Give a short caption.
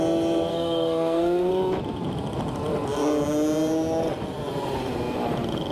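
Motor scooter engine running under way.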